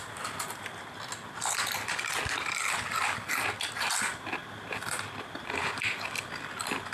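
Potato chips crunched while being chewed, mixed with the crinkle of a foil chip packet as a hand goes in for more; irregular crackly bursts, busiest from about one and a half to four and a half seconds in.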